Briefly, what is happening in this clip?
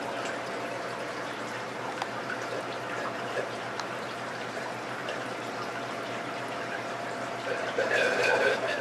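Aquarium water trickling steadily from a slow airline-tubing siphon into a bucket of fish being acclimated.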